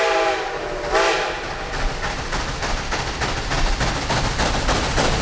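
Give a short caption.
Steam locomotive approaching with its train, its running noise growing steadily louder as it nears.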